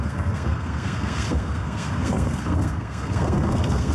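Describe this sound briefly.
Storm-force wind buffeting a Hilleberg tent, heard from inside: the fabric flaps and rattles in irregular gusts over a constant low rumble.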